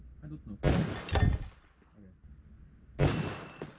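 .357 Magnum handgun fired twice, about two and a half seconds apart, each a sharp crack with a short tail. A smaller knock follows the first shot about half a second later.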